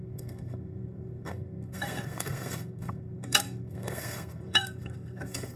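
Small metal parts clinking twice as a hand moves among them on a paper-covered bench, with rustling of the paper and a steady low hum underneath.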